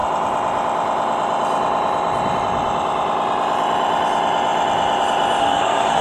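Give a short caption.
Radio-controlled 6x6 truck's engine-sound module playing a simulated diesel engine through a small speaker.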